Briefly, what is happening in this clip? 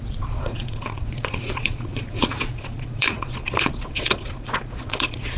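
Close-miked eating of chocolate mousse cake with whipped cream: soft chewing and wet mouth sounds, with sharp clicks scattered throughout.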